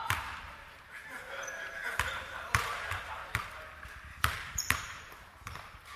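A basketball bouncing on a hardwood gym floor: about half a dozen sharp, irregularly spaced bounces in a large, reverberant sports hall.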